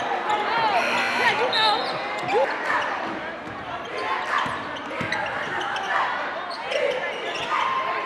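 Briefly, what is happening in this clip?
A basketball being dribbled on a hardwood gym floor, its bounces sounding over a steady babble of crowd voices echoing in the gym.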